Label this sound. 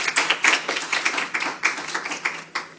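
applause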